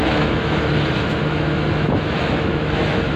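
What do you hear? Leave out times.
Heavily loaded truck's engine running steadily while driving, heard from inside the cab, with road and wind noise.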